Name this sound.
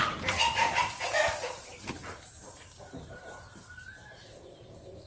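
rooster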